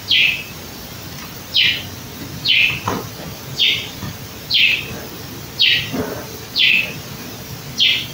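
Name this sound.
bird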